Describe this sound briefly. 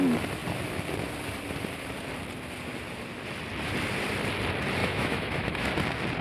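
Modified Bajaj Pulsar RS200's single-cylinder engine accelerating hard, its pitch climbing through the gears with short breaks at each shift.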